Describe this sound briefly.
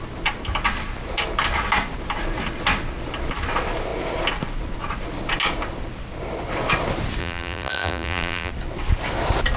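Scattered small metallic clicks, taps and clinks of hand work fitting a stainless steel brake line and its mounting bracket.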